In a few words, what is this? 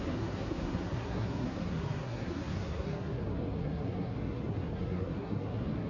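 river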